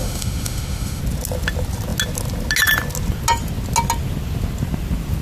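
Brass spoon clinking against a small copper pot and a metal bowl as raisins are spooned into the liquid and stirred: a handful of sharp, ringing clinks, bunched between about two and four seconds in.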